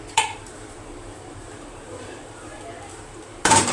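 Steel utensils against a kadhai as boiled besan gatte are tipped from a steel bowl into curry gravy: a sharp metallic clink with a short ring about a third of a second in, then a louder clatter of metal near the end.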